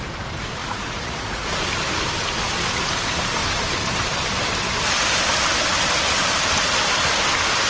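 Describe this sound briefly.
Fast-flowing creek spilling over a small drop under driftwood logs: a steady rush of splashing water.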